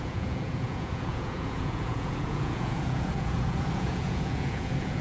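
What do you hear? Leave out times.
Steady city traffic noise: a low rumble of cars passing on nearby roads, swelling and easing a little.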